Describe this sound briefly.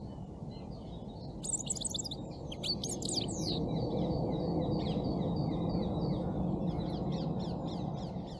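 European robin singing short phrases of high, thin notes.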